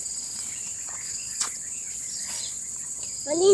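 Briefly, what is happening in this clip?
Insects buzzing steadily and high-pitched in the surrounding vegetation.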